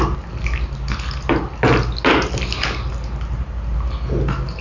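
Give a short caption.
Wet squelching of bare hands kneading beef chunks in a sticky sauce marinade in a plastic plate, in irregular soft strokes.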